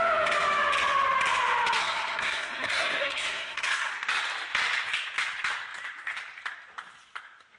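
A kendo fighter's long kiai shout, falling in pitch and fading over about three seconds, over scattered hand clapping that thins out and dies away near the end.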